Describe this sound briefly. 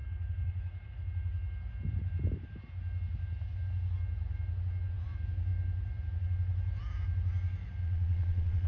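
Diesel locomotive 2054 hauling a TasRail coal train on approach. Its engine's deep rumble grows steadily louder as it nears.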